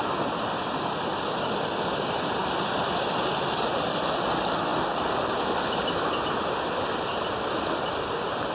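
Mountain stream rushing over rocks: a steady, even rush of water, slightly louder around the middle.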